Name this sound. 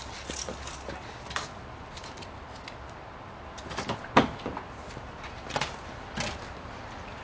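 camper door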